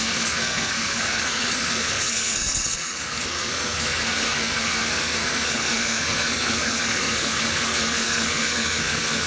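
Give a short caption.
Band sawmill cutting lengthwise through a squared teak log.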